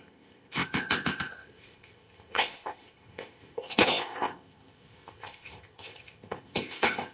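Cooking pots and utensils clinking and clattering in about four short bursts, the loudest about four seconds in.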